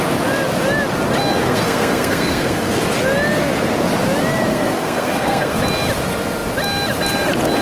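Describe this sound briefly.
Surf washing steadily on the beach, over which a Whites TDI Pro pulse-induction metal detector sounds its target signal as the coil is swept over a hole in the sand. It gives repeated short tones that rise and fall in pitch, and brief beeps at a few fixed pitches.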